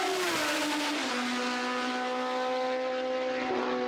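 WTCC touring car's turbocharged four-cylinder engine passing close at speed, its note dropping in pitch about a second in as it goes by, then holding a steady high note as it pulls away.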